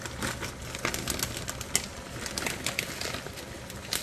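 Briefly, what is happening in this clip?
Plastic zip-top bag crinkling as crushed Flamin' Hot Cheetos are shaken out of it onto a plate: a scatter of small crackles and light taps of falling crumbs.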